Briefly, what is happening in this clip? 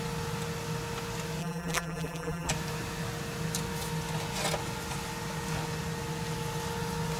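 A steady mechanical hum runs throughout, with scattered sharp clicks and handling noises as RCA plugs and a wiring harness are pushed onto the back of an aftermarket car stereo head unit.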